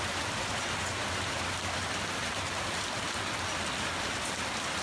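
Steady heavy rain falling and drumming on nearby surfaces during a thunderstorm, an even hiss at constant level.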